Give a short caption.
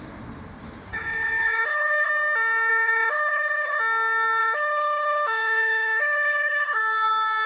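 German two-tone fire brigade horn (Martinshorn) alternating between a low and a high tone as a fire engine passes.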